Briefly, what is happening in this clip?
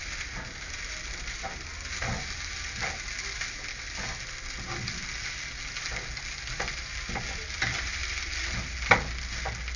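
Cooked rice being stir-fried in a frying pan.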